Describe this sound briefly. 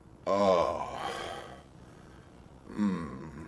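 A person sighing: two voiced sighs that fall in pitch.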